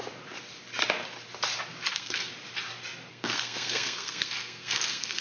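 Cardboard shipping box being opened by hand: its flaps are pulled back and scrape and rustle in a series of uneven strokes. Near the end the plastic-wrapped contents crinkle as they are lifted out.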